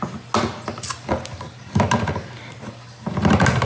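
Hand-held can opener being worked on a can of black beans: irregular sharp clicks and metallic rattling, thickest near the end, from an opener that is hard to work.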